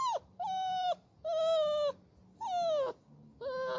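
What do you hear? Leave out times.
French bulldog puppy whining.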